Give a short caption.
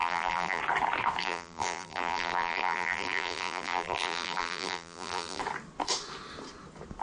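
Wooden stir stick scraping and clacking against the side of a plastic mixing cup as chocolate chips are stirred through thick liquid resin, with crunchy clicks from the chips.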